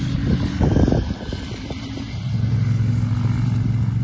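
Adventure motorcycles riding along a dirt track, their engines giving a steady low drone, with a louder, rougher stretch about a second in.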